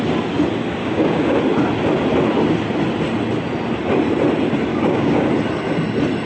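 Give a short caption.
JR 205 series electric commuter train pulling out and rolling past, its wheels knocking steadily over rail joints.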